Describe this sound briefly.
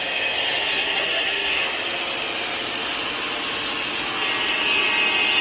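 O scale model trains running on three-rail track, the locomotive's onboard sound system playing a steady diesel engine drone.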